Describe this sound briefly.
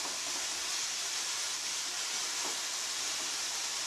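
Chicken strips sizzling in hot coconut oil in a frying pan, a loud steady hiss, with a few soft scrapes of a spatula turning the meat.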